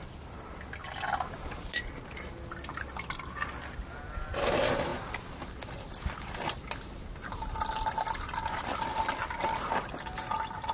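Hydraulic oil dripping and trickling from a Case 4230 tractor's hydraulic filter housing as it is worked loose, becoming a steadier trickle in the last few seconds. A single sharp metallic click comes about one and a half seconds in, with a few lighter clinks of tools or metal parts.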